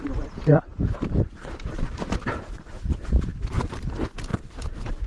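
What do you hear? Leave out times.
A bike riding over a rough, rocky trail: continuous irregular clattering and rattling knocks over a rumble of wind on the microphone.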